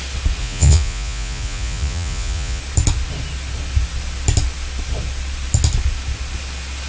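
Four light clicks with soft knocks, a second or two apart, over a faint steady low hum: small objects being handled and set down on a table close to the microphone.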